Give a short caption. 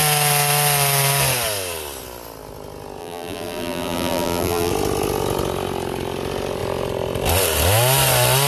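Two-stroke STIHL chainsaw cutting through a log. It is revved in several quick blips.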